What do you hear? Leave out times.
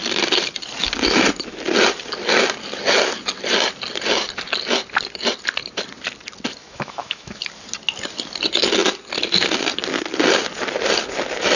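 Close-miked crunching and chewing of Lay's stackable potato-and-yam chips, in several bouts of rapid crunches with short lulls between.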